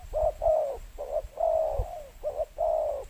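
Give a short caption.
Spotted doves cooing.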